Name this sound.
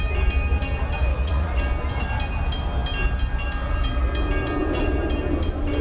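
train whistle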